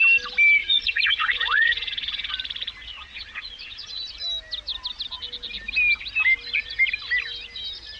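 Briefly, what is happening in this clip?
A chorus of several songbirds chirping and trilling over one another.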